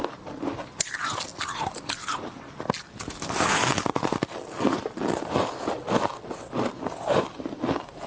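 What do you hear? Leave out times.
Close, continuous crunching as chunks of refrozen deep-freezer frost are bitten and chewed, the icy crystals crackling and snapping, with a few louder bites. At times the frost block is also crushed between the hands.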